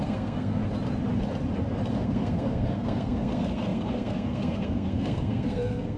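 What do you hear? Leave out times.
Miniature narrow-gauge passenger train running past, a steady rumble and hum with its wheels clicking over the rail joints.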